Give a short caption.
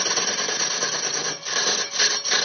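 A turning tool cutting a redwood blank on a large wood lathe: a continuous rough, rasping scrape broken by rapid, uneven catches and brief dips.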